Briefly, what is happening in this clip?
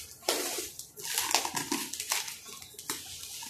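Cardboard box being handled and its plastic shrink wrap rustling and crinkling in irregular bursts.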